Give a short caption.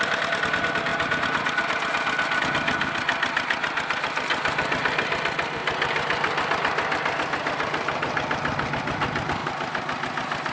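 Kubota RT120 walk-behind tractor's single-cylinder diesel engine running steadily under load, with a rapid, even chugging beat, as its steel cage wheels pull it through flooded paddy mud.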